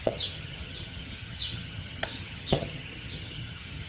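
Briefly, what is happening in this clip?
Jordan Zion 2 basketball sneakers stepping and shifting on a wooden floor: about six soft, irregularly spaced footfalls.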